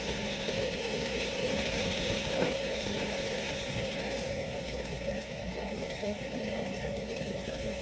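Ground fountain firework spraying a column of sparks, giving a steady hiss that holds level without a break.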